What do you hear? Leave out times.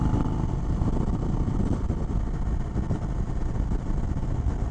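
Indian Chief Springfield Dark Horse's V-twin engine running steadily under way at road speed, heard from the saddle mixed with wind rush. The engine note rises gently a few times as the throttle is rolled on.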